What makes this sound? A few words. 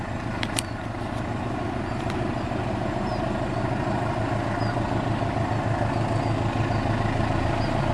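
diesel locomotive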